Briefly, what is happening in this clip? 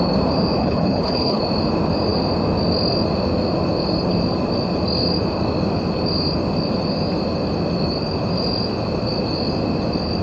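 Evening chorus of crickets and other insects.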